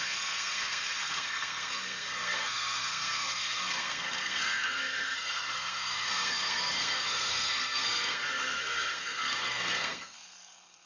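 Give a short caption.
A power tool running under load with a steady, harsh noise, typical of cutting or grinding on the suspension fabrication.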